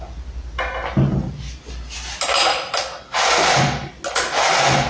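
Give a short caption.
Parts of a Husqvarna 390XP chainsaw and a small hand tool being handled while the bar and chain are fitted: irregular clicks, knocks and scrapes of metal and plastic.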